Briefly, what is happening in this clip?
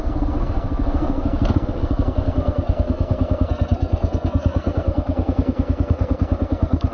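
Kawasaki KLR650's single-cylinder four-stroke engine running under steady throttle.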